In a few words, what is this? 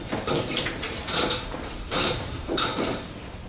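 footsteps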